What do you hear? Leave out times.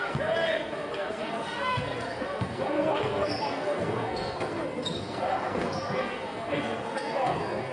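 Basketball game in a gym: a ball dribbled on the hardwood court, with players and spectators shouting and calling out throughout.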